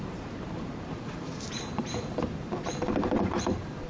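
Small plastic bottle of two-stroke oil draining upside down into a plastic gas can, glugging as air bubbles back into it: faint at first, then a quick run of gurgles and clicks in the last second or so.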